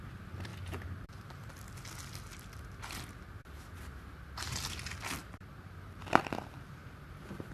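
White tissue paper being crumpled and pulled around a squishy stress ball: faint, scattered crinkling and tearing, with a louder rustle about four and a half seconds in and a short sharp crackle just after it.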